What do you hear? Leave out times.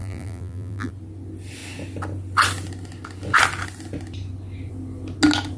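A wooden matchstick is struck against a matchbox's striking strip in a few short, sharp scrapes.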